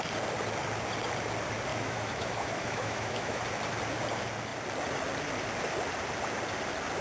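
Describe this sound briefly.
Steady rush of shallow creek water flowing over a rocky riffle, with a few faint short knocks.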